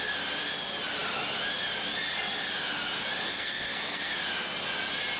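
Electric angle grinder whining steadily on steel, its pitch wavering up and down as it is pressed into the work. It cuts off suddenly at the end.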